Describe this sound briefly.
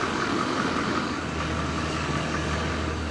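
An engine idling steadily with a fine, regular clatter.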